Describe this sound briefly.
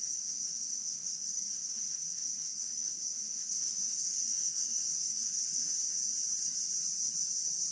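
Steady, high-pitched drone of insects, unbroken and even in level.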